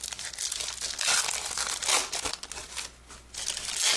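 Crinkly wrapper of a 1988 Score baseball card pack being torn open by hand and peeled off the card it has stuck to, in a run of crackling rustles. It is loudest about two seconds in and again near the end.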